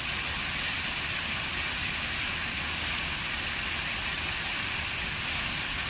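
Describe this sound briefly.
Fountain's many vertical water jets spraying up and splashing back into square stone basins: a steady rushing splash that does not change.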